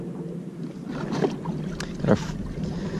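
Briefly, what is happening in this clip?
Boat's outboard motor idling with a steady low hum.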